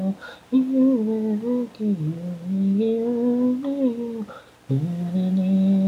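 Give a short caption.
A solo female voice sings unaccompanied, an isolated a cappella vocal track.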